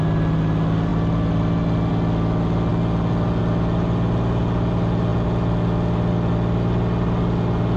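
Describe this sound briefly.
Farm-stock pulling tractor's engine running steadily at an even, moderate speed, heard close up from the tractor.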